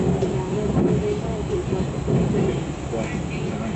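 Indistinct, muffled speech over a low steady rumble.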